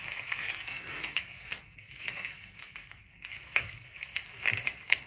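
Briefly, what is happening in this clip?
Dried flower stems and foliage crinkling and crackling, with many small irregular clicks, as twine is wrapped and tied around the bouquet's stems.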